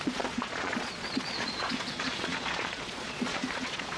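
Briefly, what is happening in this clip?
Steady rain falling, a dense patter of drops, with a faint high chirp or two.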